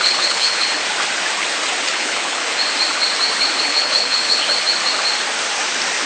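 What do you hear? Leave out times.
Steady rushing of a forest stream.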